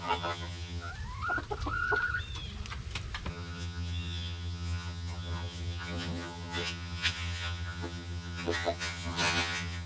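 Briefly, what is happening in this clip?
Backyard hens clucking and calling.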